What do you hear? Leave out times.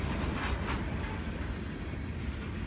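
Norfolk Southern freight train cars rolling past close by: a steady heavy rumble with the clacking of steel wheels over the rail joints.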